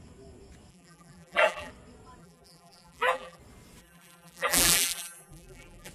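A dog barks twice, then about four and a half seconds in a kwitis skyrocket built on a Yakult bottle launches with a loud rushing hiss that lasts about a second.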